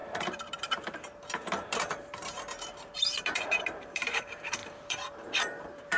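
Irregular clinks and knocks of a small rolled steel ring being handled, with a few brief metallic rings and the sharpest knock near the end. A faint steady hum runs underneath.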